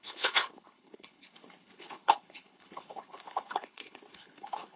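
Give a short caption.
Cordless impact driver driving screws into a pine board.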